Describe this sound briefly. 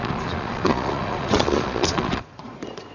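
Tennis balls struck by rackets during a doubles rally, with footsteps on the hard court.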